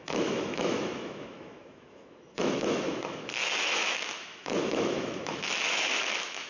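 48-shot compact fireworks cake with 26 mm tubes firing a volley: about five sharp shot reports a second or two apart, each trailing off in a rumble, with spells of hissing between the shots.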